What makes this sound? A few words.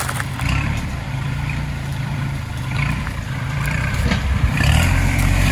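tractor engine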